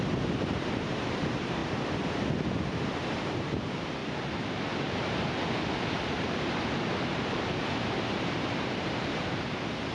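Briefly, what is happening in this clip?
Fast mountain river rushing through boulder-strewn white-water rapids: a loud, steady rush of water.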